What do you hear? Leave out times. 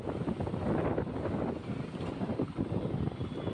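Wind buffeting the microphone on a moving motorbike, over road and engine noise.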